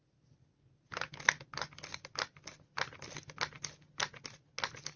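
Origami paper crinkling and rustling in quick irregular crackles as a folded paper flasher model is pulled open from its collapsed box shape, starting about a second in.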